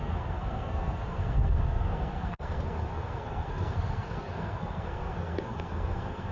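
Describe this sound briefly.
Jetboil canister gas stove burner running with a steady hiss.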